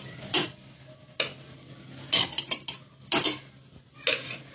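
Steel spoon clinking against a metal pot while boiled tomatoes are lifted out of the water: a series of sharp clinks, about one a second, some in quick pairs.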